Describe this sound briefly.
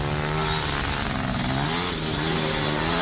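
Quad (ATV) engine revving, its pitch rising and falling again and again with the throttle.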